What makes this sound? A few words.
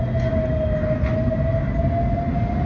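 boat engine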